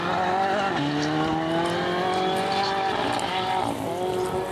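Ford Fiesta R5 rally car's turbocharged four-cylinder engine pulling hard out of a corner, its pitch climbing steadily, with drops like gear changes about a second in and again after three seconds.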